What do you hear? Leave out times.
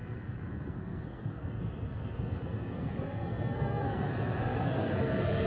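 Class 143 electric locomotive and a long container freight train rolling across a concrete viaduct.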